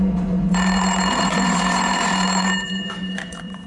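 Landline telephone bell ringing: one ring of about two seconds, starting under a second in and fading away, over a steady low hum.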